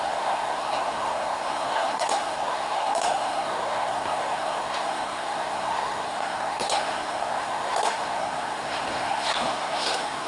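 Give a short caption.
Computer mouse buttons clicking now and then: about ten sharp, separate clicks.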